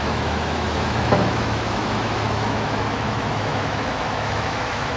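Steady rushing background noise with one sharp knock about a second in, as the steel offset smoker is worked by hand.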